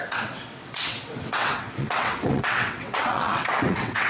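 Sharp hand claps, about one every half second, with two heavier dull thumps in the wrestling ring, the second near the end.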